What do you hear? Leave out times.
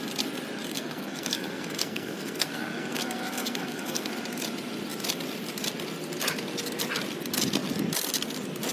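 Wheel hoe pushed through garden soil: crackling and scraping as its blade cuts through dirt and weeds, with many small clicks.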